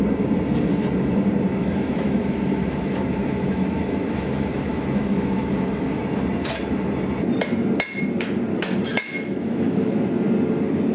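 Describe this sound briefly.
Angle grinder with a cut-off disc slicing thin sheet metal.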